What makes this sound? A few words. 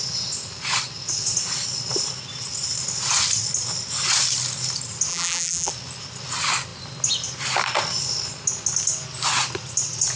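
broom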